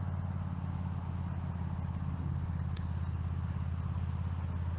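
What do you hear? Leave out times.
A distant engine passing by.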